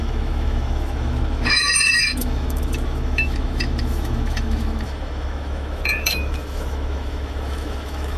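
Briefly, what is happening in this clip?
Steel rigging shackle and strap hardware clinking against metal.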